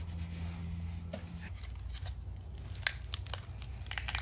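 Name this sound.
plastic bag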